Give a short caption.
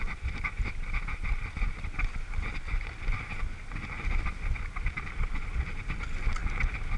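Mountain bike ridden over a bumpy dirt forest trail, heard from a camera on the rider: a steady rumble of wind on the microphone and trail vibration, with many small clicks and rattles from the bike.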